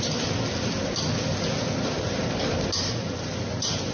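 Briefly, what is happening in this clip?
Chopped onions sizzling in hot oil in a steel kadai.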